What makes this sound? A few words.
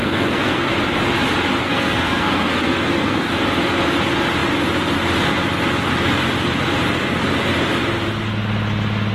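tractor engine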